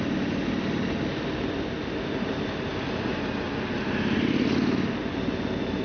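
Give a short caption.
Triumph Scrambler 900's parallel-twin engine running, its note swelling and rising several times as the throttle opens, over a steady rush of noise.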